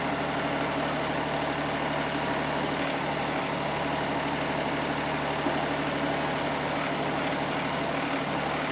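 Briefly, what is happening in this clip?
Wood-Mizer LT50 Wide portable sawmill's engine idling steadily.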